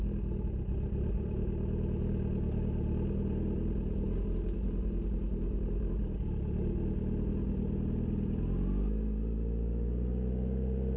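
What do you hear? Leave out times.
Kawasaki Ninja sportbike engine running through an SC-Project aftermarket exhaust, idling steadily.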